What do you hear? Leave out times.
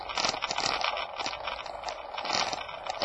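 Continuous rattling and crunching as a vehicle-mounted camera jolts along a rough gravel dirt lane.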